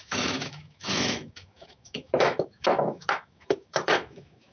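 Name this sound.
spray can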